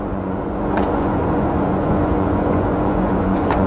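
Steady electrical hum and hiss of an old lecture recording, with two faint clicks, about a second in and near the end, as a book on the desk is handled.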